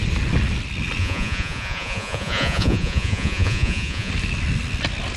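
Mountain bike descending a dirt singletrack: wind buffeting the action-camera microphone and tyres rumbling over the dirt, with a steady high-pitched buzz throughout. A few sharp knocks come from the bike over bumps, one about two and a half seconds in and one near the end.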